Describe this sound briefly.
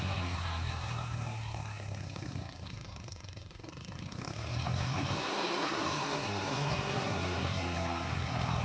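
Swaraj 963 FE 4WD tractor's diesel engine labouring as the tractor drives through deep sand.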